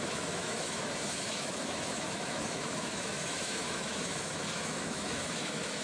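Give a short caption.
Airbus EC145 T2 helicopter running on the pad, its twin turboshaft engines, main rotor and Fenestron tail rotor turning. A loud, steady turbine and rotor noise with a faint whine, unchanging throughout.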